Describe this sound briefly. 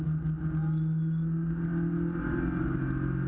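Super 1600 class race car's engine running hard at high revs, heard from inside the cabin, with a steady, even note.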